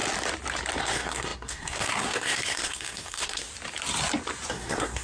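Clear plastic bag crinkling irregularly as it is handled.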